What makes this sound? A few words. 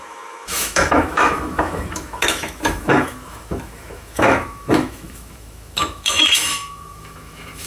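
metal parts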